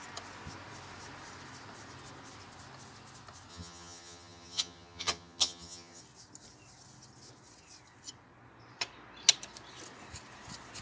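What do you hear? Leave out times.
Scattered sharp metallic clinks of a wrench and loosened bolts, about eight in all.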